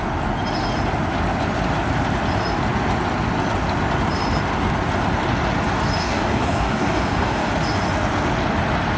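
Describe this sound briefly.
New Gurdeep combine harvester running while harvesting rice.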